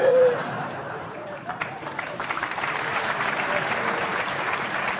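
Theatre audience applauding, the clapping building up over the first couple of seconds and then holding steady. A man's sung vocal line ends just at the start.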